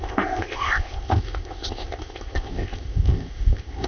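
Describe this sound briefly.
A long wooden spoon stirring thick, nearly cooked rice in a large aluminium pot, giving irregular low knocks and scraping against the pot.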